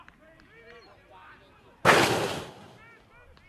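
A sudden loud burst of noise about one and a half seconds in, dying away within about half a second, over distant shouting voices of players on the field.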